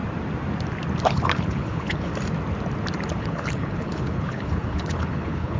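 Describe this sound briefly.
Water flowing and lapping in a steady wash, with scattered short clicks.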